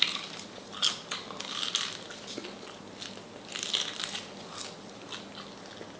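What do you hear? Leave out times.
Mouth-close crunching and chewing of crispy deep-fried salted pork knuckle skin.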